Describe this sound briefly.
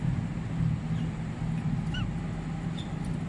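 A steady low hum.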